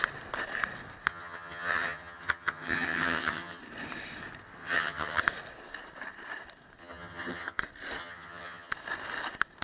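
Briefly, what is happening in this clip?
Snowboard sliding and carving down a snow course: a rough scraping hiss that rises and falls with the turns, with sharp clicks and knocks scattered through.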